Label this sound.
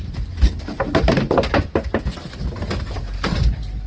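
phone handling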